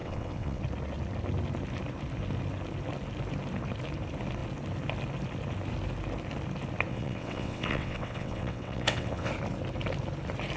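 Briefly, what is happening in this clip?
A thick creamy stew bubbling in a pot with a steady low simmering noise.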